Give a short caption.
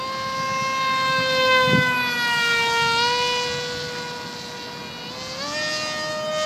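Tuffwing 32 RC flying wing's 2826-6 2200 kV brushless motor and 6x5 propeller whining overhead, its pitch moving with the throttle.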